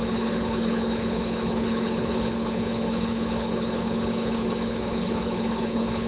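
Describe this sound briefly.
Steady, unchanging machine hum with several constant tones from a TIG welding setup running during welding.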